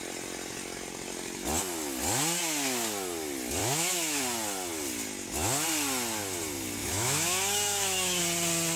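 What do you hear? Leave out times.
Two-stroke chainsaw running at high revs, its note dipping and climbing again several times as the throttle is eased and opened.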